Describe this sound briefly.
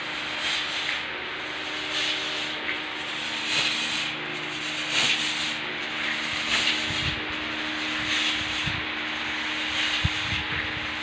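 Steady rough hiss of a fogger pouring disinfectant smoke into a store.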